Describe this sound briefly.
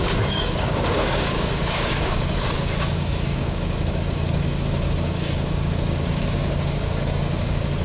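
Box truck's engine running as the truck reverses slowly.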